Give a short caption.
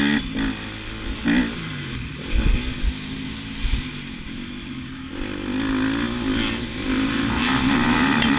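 Motocross bike engine heard from the rider's helmet camera, revving up and dropping back again and again as the bike is ridden hard.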